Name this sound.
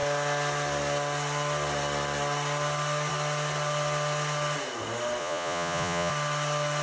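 tiller engine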